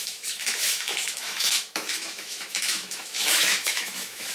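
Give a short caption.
Cardboard shipping box being handled and rummaged through: irregular scraping and rustling of cardboard.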